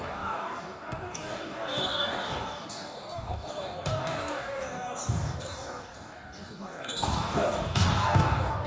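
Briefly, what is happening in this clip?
Volleyball game play in an echoing gym.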